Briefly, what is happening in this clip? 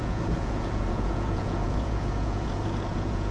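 Car driving, heard from inside the cabin: a steady rumble of engine and tyre noise, with a few brief knocks along the way.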